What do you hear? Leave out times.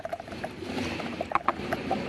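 Plastic snuffer bottle working in a gold pan of water.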